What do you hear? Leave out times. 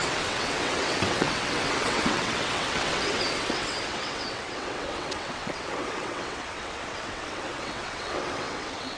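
Duruitoarea waterfall.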